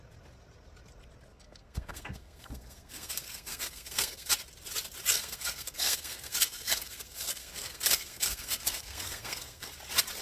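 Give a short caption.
Quilted furniture moving blankets and a woven sack being handled and tossed into an empty cargo van.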